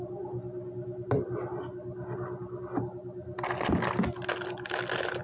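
Crackling, crinkling handling noise that turns dense from about three and a half seconds in, with a couple of soft thumps. A single sharp click comes about a second in, and a low steady hum runs underneath.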